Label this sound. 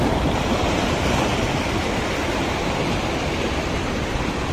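sea waves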